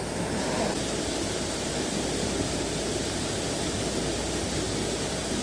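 Steady rushing of water from a waterfall pouring into a pool.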